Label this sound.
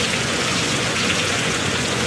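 rain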